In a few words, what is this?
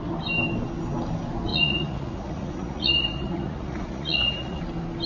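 bird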